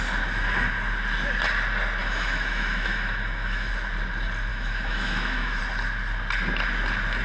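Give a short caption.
Ice hockey rink ambience: a steady hum and hiss with hockey skates scraping on the ice and a few sharp clacks of sticks and pucks.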